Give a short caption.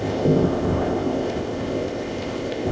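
Steady rush of ocean surf washing over the shore, mixed with wind on the microphone.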